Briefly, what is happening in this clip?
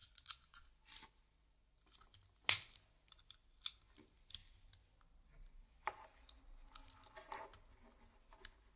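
Plastic LEGO bricks, axles and gears clicking and tapping as they are handled and pressed together.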